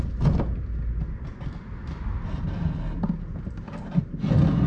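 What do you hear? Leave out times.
Utility knife slitting the packing tape on a cardboard box.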